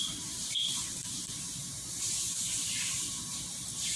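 Someone smoking a blunt. There are a few short lip smacks and clicks as she puffs on it in the first second and a half, the loudest about three quarters of a second in. Then comes a soft hiss of breath as the smoke is drawn in and let out.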